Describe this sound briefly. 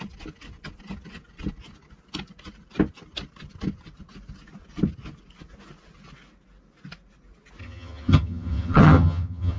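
Scattered light clicks and taps of tools and plywood being handled on a workbench.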